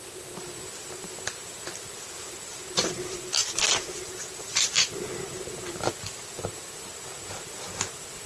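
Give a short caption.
Scattered light clicks, taps and short scrapes as a blade is worked along a plastic ruler on card and a cutting mat, widening a cut slot in the card; the sounds come in irregular clusters against quiet room tone.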